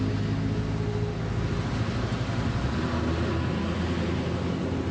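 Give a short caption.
Street traffic: diesel buses and cars passing close by, their engines running and drifting up and down in pitch as they pull away, over steady road noise.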